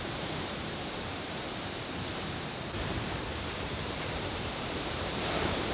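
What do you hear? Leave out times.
Steady wash of breaking ocean surf.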